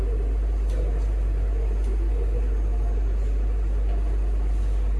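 Steady low hum of a hall's public-address system, with faint room noise over it.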